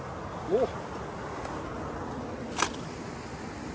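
Steady outdoor rushing noise with a short vocal sound about a second in and one sharp click near three seconds.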